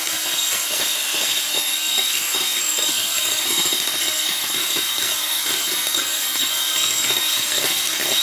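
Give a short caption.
Electric hand mixer running steadily with a high whine, its twin beaters whipping a thick cream cheese and mango filling in a glass bowl.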